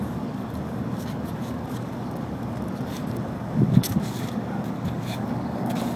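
Light metallic jingling of a dog's leash clip and collar as a German Shepherd walks on a leash, in scattered small clicks over a steady outdoor background hiss. A short louder sound comes about three and a half seconds in.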